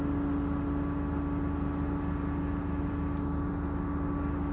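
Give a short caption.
A vehicle engine idling steadily: a constant hum over a low rumble, with no revving or change in pitch.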